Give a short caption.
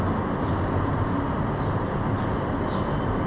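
A row of building air-conditioning units running, giving a loud, steady hum and fan noise with no let-up.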